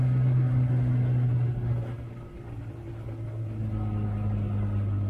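Small tiller-steered outboard motor running on a jon boat under way, a steady low drone. About two seconds in, the engine note drops in pitch and dips in level, then holds steady at the lower note.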